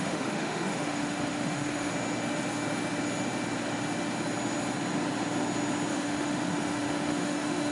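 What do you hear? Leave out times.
Airport main-deck cargo loader running its lift.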